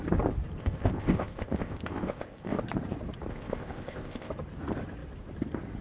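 Footsteps walking at a steady pace, a run of irregular short scuffs and knocks, with wind rumbling on the microphone.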